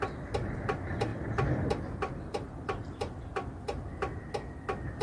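Steady, even ticking at about three ticks a second, over a faint low rumble.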